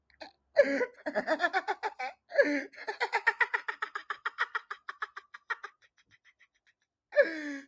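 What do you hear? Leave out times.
A man laughing hard in several long bouts of rapid pulsed laughter, broken by brief pauses for breath.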